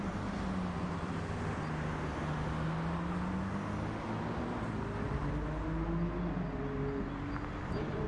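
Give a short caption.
Ferrari LaFerrari's V12 with a valveless exhaust, revving and accelerating hard, its pitch climbing and falling again and again.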